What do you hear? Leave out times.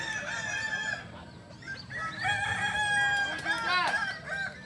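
Many kukuak balenggek roosters, the West Sumatran breed bred for its long tiered crow, crowing at once in overlapping calls.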